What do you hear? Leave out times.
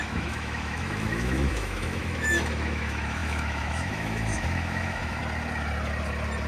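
A 2022 Can-Am Maverick X3 XRS side-by-side's turbocharged three-cylinder engine runs at low revs as it is driven slowly.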